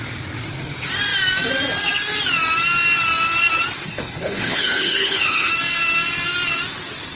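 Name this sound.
electric drill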